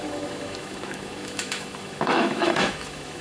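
A smartphone handled and set down on a wooden table: two sharp knocks with some clattering between them, about two and two and a half seconds in.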